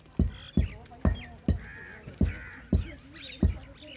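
Footsteps thudding on a packed-earth rooftop, about two a second, with birds chirping and calling around them.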